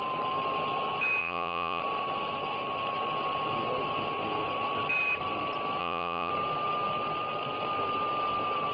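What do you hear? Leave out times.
Radio-link static.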